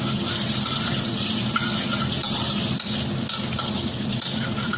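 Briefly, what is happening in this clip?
Pork and garlic sizzling in hot oil in a stainless steel wok, stirred with a wooden spatula: a steady, even hiss over a low hum.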